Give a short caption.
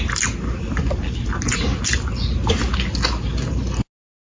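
Close-miked chewing and biting of sisig and fried rice eaten by hand, with many short wet mouth clicks and smacks.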